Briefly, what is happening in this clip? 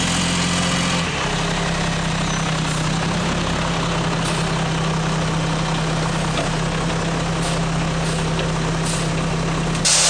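Front-loading garbage truck's engine running steadily under load with a steady low hum while its hydraulic front forks lift a plastic recycling container over the cab.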